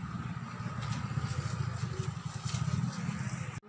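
A small engine running steadily at low speed, with a faint steady whine above it. The sound cuts off abruptly near the end.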